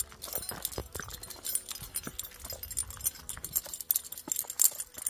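Metal carabiners, quickdraws and cams racked on a climbing harness jingling and clinking against each other with every stride, along with footsteps on loose gravel. The clinking stops suddenly just before the end.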